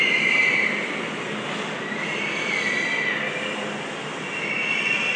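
New York City subway train running in an underground station: a steady rumble of wheels on rail with a high-pitched squeal that wavers and glides in pitch, dipping twice and rising again near the end.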